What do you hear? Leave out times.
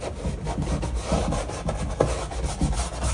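Paintbrush scrubbing oil paint onto a primed box canvas.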